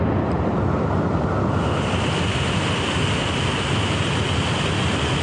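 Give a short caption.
Steady rush of a shallow, rocky stream's running water, its tone shifting abruptly a couple of times.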